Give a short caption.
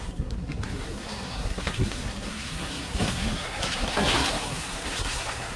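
Wind rumbling on the microphone of a camera carried while skiing, over the hiss and scrape of skis sliding on packed snow.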